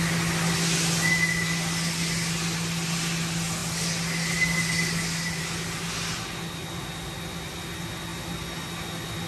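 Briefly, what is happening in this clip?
Doosan NHP 5000 horizontal machining center running, a steady machine hum with a low motor tone.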